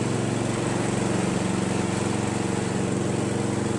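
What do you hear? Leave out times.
Craftsman 13.5 hp rear-engine riding mower's small gasoline engine running steadily, shortly after a cold start on choke.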